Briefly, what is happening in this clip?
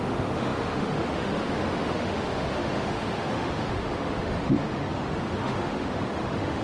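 Steady rush of Vallecito Creek, a mountain creek running fast over rocks.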